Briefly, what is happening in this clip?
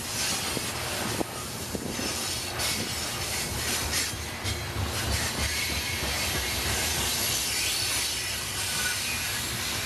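Loaded or empty CSX coal hopper cars rolling past, a steady loud rumble and clatter of steel wheels over the rails, with wheel squeal in the high range.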